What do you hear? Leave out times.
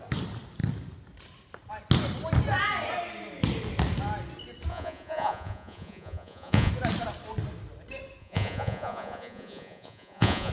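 Badminton rackets striking shuttlecocks and players' footfalls on a wooden gym floor, in quick irregular knocks through the whole stretch, with indistinct voices in the hall.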